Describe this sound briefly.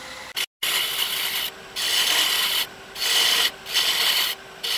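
Wood lathe running with a steady hum while a turning tool cuts the spinning walnut in repeated passes, each pass a rasping hiss.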